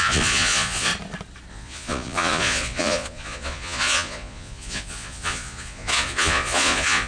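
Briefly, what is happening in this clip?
Irregular clattering, knocks and rattles as the parabolic retrofit frame is handled and a ladder is climbed up to the ceiling grid.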